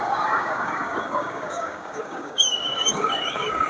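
Wind and road noise of a motorbike riding along at speed, a steady rushing sound. During the last second and a half, a high, slightly wavering whistle-like tone sounds twice.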